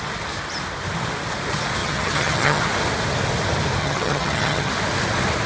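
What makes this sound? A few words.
ocean waves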